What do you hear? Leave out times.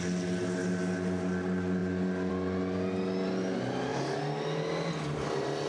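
Race car engines running hard on the straight, several cars heard at once; the engine note drops sharply a few times at gear changes, with another car accelerating.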